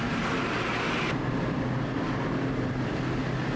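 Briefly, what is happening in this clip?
Motor vehicle engine heard from inside the cabin while driving.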